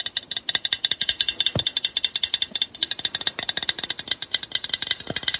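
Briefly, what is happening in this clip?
Fast fingernail tapping and scratching on a blue translucent bear-shaped container, a dense run of small clicks.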